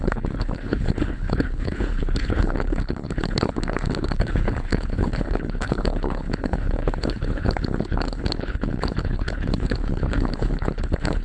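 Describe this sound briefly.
Steady, loud wind buffeting on the microphone mixed with rushing, splashing water, from being towed at speed over the water behind a motorboat.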